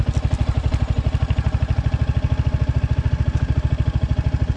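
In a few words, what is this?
motorcycle engine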